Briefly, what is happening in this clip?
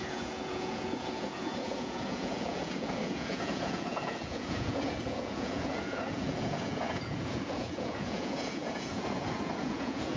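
KRL commuter electric multiple-unit train running past close by: a steady rumble of steel wheels on rail, with repeated clacks as the wheels cross rail joints.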